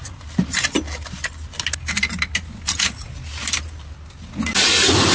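Scattered metal clicks and clinks of a pipe wrench gripping and turning a chrome angle valve and a braided flexible hose's nut on a threaded fitting. Near the end, water starts running with a steady hiss, louder than the clinking.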